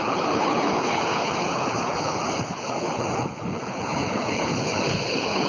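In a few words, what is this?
ocean waves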